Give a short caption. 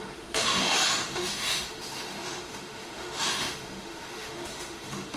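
A mesh strainer sloshing through a pot of boiling water, with several bursts of splashing as it scoops out vegetable slices. Light clinks of metal against the pot sound with them.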